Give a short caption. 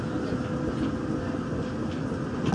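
Daegu Metro Line 3 straddle-type monorail car running between stations, heard from inside: a steady rumble of its rubber tyres on the guideway beam with a faint steady motor whine.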